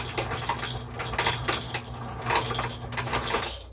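Ice cubes clattering and clinking into a glass mason jar, a rapid run of clinks that stops suddenly near the end.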